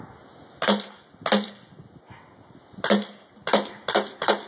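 A Crosman Pro 77 CO2 blowback BB pistol firing seven sharp shots: two about half a second apart early on, then, after a pause, a quicker string of five.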